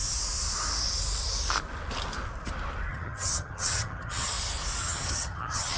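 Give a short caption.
Aerosol spray paint can spraying in many short strokes, the hiss cutting off and starting again dozens of times as the nozzle is pressed and released.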